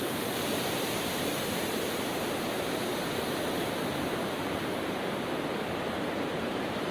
The noise of the wind in the forest, Russia, The White Sea. - The noise of the wind in the forest.
The noise of the wind in the forest.
Шум ветра в лесу.
June 2015